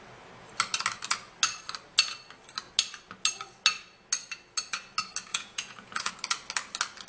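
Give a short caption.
A metal spoon stirs a clay-and-milk face-mask paste in a glass bowl, clinking rapidly against the glass. The clinks come in long runs.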